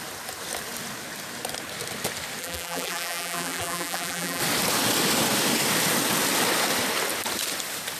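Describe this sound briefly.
Sea waves washing in among shoreline rocks.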